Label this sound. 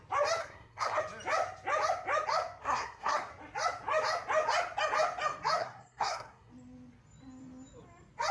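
dog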